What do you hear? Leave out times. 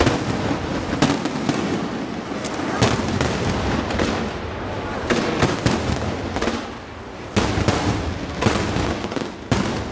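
Aerial firework shells bursting in quick succession.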